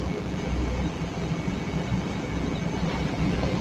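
Steady low background hum and hiss with no distinct events.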